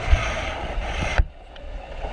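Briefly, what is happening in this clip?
Underwater sound picked up by a camera in its housing: a rushing wash of water with many sharp knocks and clicks, and the low hum of the boat's motor carried through the water.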